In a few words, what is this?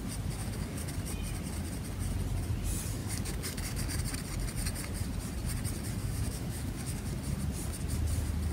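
pencil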